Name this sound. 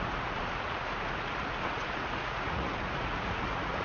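stream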